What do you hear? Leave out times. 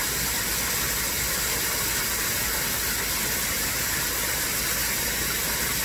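Steady rush of water from a small garden pond waterfall spilling over rocks into the pond.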